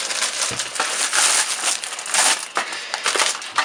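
Clear plastic wrapping crinkling, along with a cloth drawstring bag rustling, as a boxed power supply is pulled out by hand; the crinkles come in irregular bursts with small clicks.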